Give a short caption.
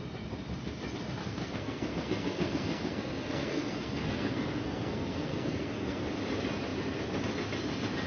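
Double-stack intermodal freight train of loaded well cars rolling past, with a steady rumble and wheels clacking over the rail joints.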